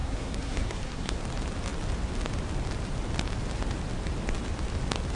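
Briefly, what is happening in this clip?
Dense static noise with a low rumble, broken by scattered irregular crackles and pops.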